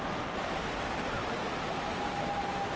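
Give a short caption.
Steady rush of flowing water in a water park's lazy river and slide runs, with a few faint high sliding tones in the background.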